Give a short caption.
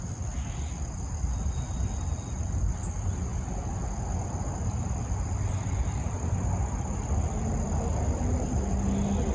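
Crickets chirping in a steady, high-pitched chorus over a low rumble.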